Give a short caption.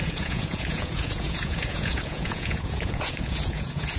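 Bicycle rolling over dry fallen leaves: the tyres crackle through the leaves with many scattered small clicks, over a steady low rumble.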